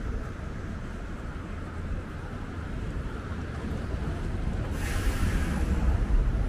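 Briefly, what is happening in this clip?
City street traffic at a busy intersection: a steady low rumble of vehicle engines and tyres.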